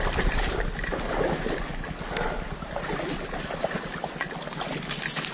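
Dry corn stalks rustling and brushing past with small snaps as someone pushes through a flooded cornfield, water sloshing underfoot.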